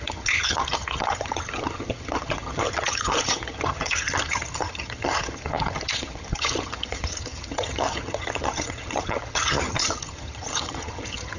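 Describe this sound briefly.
Close-up eating sounds: chewing and biting into a stuffed flatbread, with many short crisp crunches.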